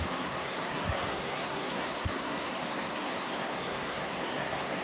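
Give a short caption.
Small rocky mountain creek rushing steadily, pouring out of a corrugated metal culvert.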